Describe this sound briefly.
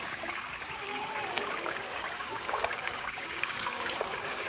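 A stream running.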